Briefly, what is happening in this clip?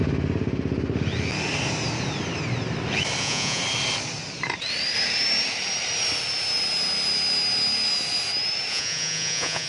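Electric drill running against a stainless-steel knife handle.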